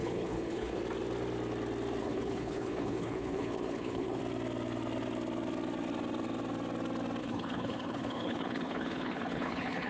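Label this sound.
boat engine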